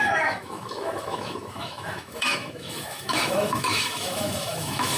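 Cooking utensil stirring and scraping fried tofu and pork in a pan with a light sizzle, with a sharp clank against the pan about two and a half seconds in and smaller clinks after it. A rooster's crow trails off at the very start.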